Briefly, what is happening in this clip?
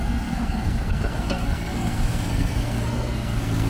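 JCB 15C-1 1.5-tonne mini excavator running.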